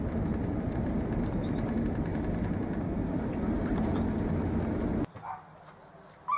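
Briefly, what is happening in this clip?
Steady loud rush of an airliner's engines and airflow heard from inside the cabin during landing and rollout, with the wing spoilers deployed.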